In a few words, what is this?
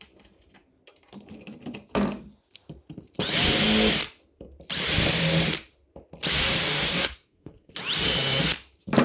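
drill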